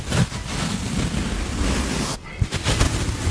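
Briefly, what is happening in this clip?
Dry sponges squeezed and rubbed in the fingers close to the microphone.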